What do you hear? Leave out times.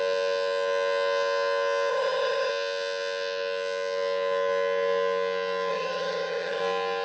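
Federal Signal Thunderbolt 1003 rotating siren sounding a steady alert tone, its loudness swelling and dipping slightly as the horn turns.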